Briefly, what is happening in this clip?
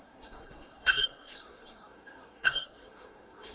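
Adult male bare-throated bellbird (araponga, the 'ferreiro' or blacksmith bird) calling: short, sharp metallic notes.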